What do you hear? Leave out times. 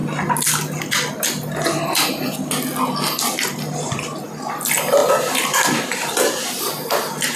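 Close-up eating sounds: chewing and mouth smacking, made up of many short, sharp, irregular clicks.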